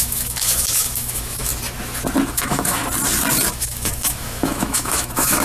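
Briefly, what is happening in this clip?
Strips of painter's tape being peeled off a fabric lampshade seam: quiet, irregular short peeling and crinkling noises with scattered light ticks as the tape comes away and is handled.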